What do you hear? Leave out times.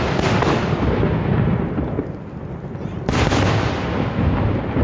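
Professional display fireworks (class F4 aerial shells) bursting in quick succession.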